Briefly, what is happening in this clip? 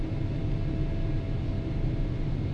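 Steady low rumble inside the cabin of a Boeing 777-300ER taxiing, its GE90 engines at idle, with a faint whine that comes and goes.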